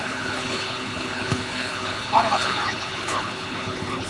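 Children shouting and calling out during a youth football game, over a steady droning hum. A single thud comes about one and a half seconds in.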